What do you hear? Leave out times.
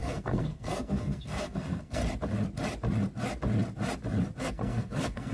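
Hand saw cutting through a shed's timber wall cladding in steady, rapid back-and-forth strokes.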